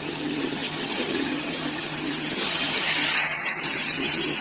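Water boiling hard in a steel saucepan on a gas stove, a steady bubbling hiss. About two and a half seconds in, the hiss swells sharply as tea leaves go into the pot and it froths up, then it eases back.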